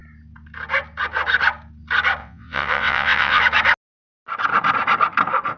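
Bare hacksaw blade, held by a cloth-wrapped end, sawing across a wooden stick in quick, short rasping strokes, in several runs with brief pauses. The sound drops out for a moment about four seconds in.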